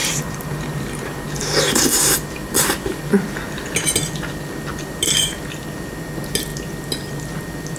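Close-miked eating: slurping and chewing a forkful of spaghetti, with a few sharp clicks of a metal fork against a plate.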